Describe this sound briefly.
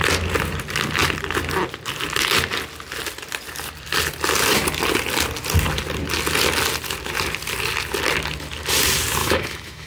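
Plastic bubble mailer being handled and torn open by hand: the poly film crinkling and tearing.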